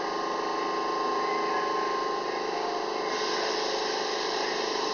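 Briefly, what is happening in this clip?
R68-series New York City subway train standing at the platform with a steady electrical hum.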